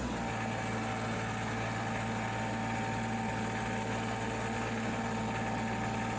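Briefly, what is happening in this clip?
The diesel engine of a 2007 Kubota L3430 hydrostatic compact tractor loader backhoe runs steadily while the tractor drives.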